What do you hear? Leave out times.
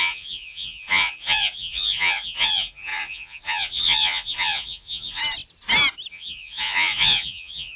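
A flock of pied stilts calling with short, sharp yapping notes. A few spaced calls come first.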